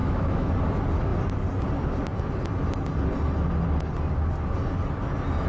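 Steady road noise inside the cab of a Toyota Tacoma pickup driving on a highway: a low, even rumble.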